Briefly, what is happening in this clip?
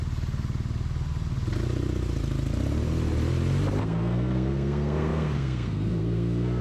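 BMW motorcycle's boxer-twin engine heard from the rider's seat, pulling away and running through the gears: its pitch rises and drops several times as it accelerates and shifts, over a steady rush of wind and road noise.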